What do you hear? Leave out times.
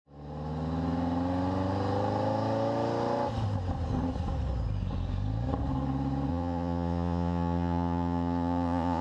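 Ferrari F40 twin-turbo V8 with a Tubi Style exhaust pulling hard through the gears, its pitch climbing steadily in each gear and dropping sharply at each of several upshifts.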